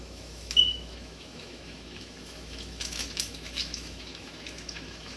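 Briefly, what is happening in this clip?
Hot oil sizzling in a saucepan as balls of plantain puff-puff batter are dropped in by hand and deep-fry, with sharp pops and crackles here and there.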